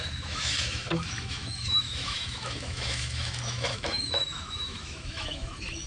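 A plastic bottle feeder rustling and knocking against plastic mesh as it is handled, with one sharp knock about a second in. Faint, short, high peeps of chicks come through now and then.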